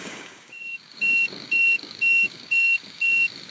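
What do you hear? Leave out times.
A boat's echo sounder sounding its shallow-water alarm.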